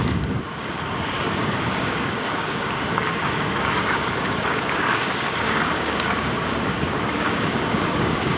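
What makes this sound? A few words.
car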